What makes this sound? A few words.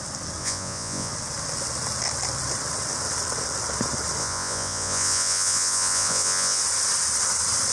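frying food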